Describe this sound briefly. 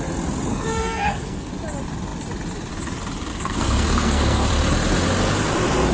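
A police bus's engine running as the bus pulls up close.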